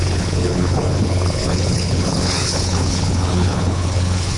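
Military transport helicopter running on the ground with its rotors turning: a loud, steady drone of rotor and engines with a deep low hum.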